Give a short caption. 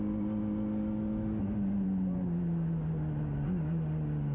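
Inside the cabin, the Renault Clio E1 Turbo's Mégane RS 2.0-litre turbocharged four-cylinder holds steady high revs.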